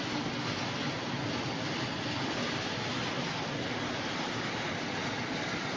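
Wood pellet production line machinery running: a loud, steady, even mechanical din with no distinct rhythm or tone.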